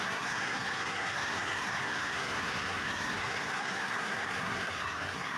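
Large audience applauding, a dense steady clatter of many hands that starts to die down near the end.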